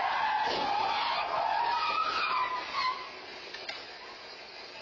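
Car collision at an intersection: a knock of impact less than a second in, with tires squealing in a wavering screech that stops about three seconds in.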